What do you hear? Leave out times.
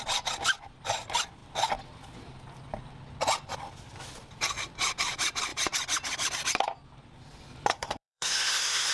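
A few sharp hammer knocks as the axe head is driven onto its wooden handle.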